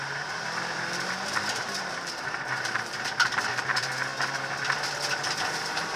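Hyundai Accent rally car heard from inside the cabin, its engine pulling under load while gravel and stones thrown up by the tyres strike the underbody and wheel arches as scattered sharp clicks and knocks, thickest about halfway through.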